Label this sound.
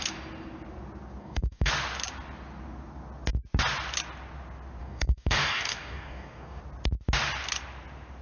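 revolver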